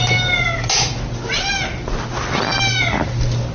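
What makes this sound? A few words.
cat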